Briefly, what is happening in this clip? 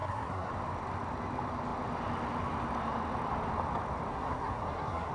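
Wind rumbling on a handlebar-mounted GoPro's microphone, with tyre noise on the road, as a bicycle rides along in a group.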